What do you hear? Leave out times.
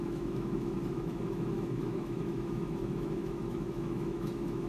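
Klarstein AeroVital air fryer running mid-cook, its fan giving a steady hum with one low tone. A couple of faint clicks sound over it.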